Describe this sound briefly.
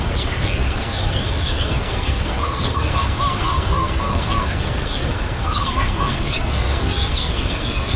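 A flock of small birds chirping, with many short, high chirps overlapping throughout and a few lower trilling calls, under a steady low rumble of outdoor background noise.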